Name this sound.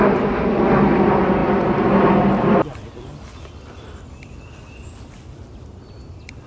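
engine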